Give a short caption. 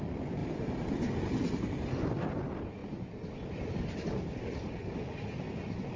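Express train coaches rushing past at speed, wheels clattering over the rail joints.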